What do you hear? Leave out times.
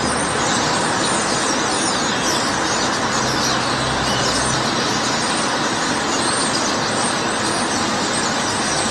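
Many small birds chirping together in a dense, continuous dusk chorus.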